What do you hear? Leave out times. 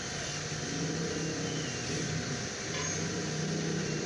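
Lakoni Daytona 100 high-pressure washer running: a steady mechanical drone from its motor and pump.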